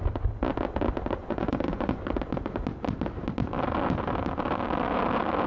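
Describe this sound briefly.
Aerial firework shells bursting in rapid succession.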